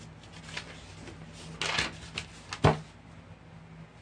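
A few light knocks and handling clatter, the sharpest knock just before three seconds in, over a low steady hum.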